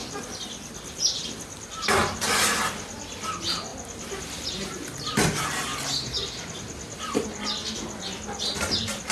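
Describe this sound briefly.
Peahens pecking and foraging in a bed of chopped greens: scattered sharp taps and rustles.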